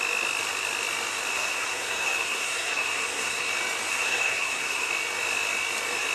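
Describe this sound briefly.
Electric hand mixer running steadily, its beaters whisking egg yolks and icing sugar in a plastic bowl, with a steady high motor whine.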